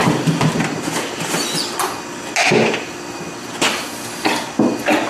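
A few knocks and bumps as a full plastic cubie of waste vegetable oil is picked up and lifted, the loudest one about two and a half seconds in.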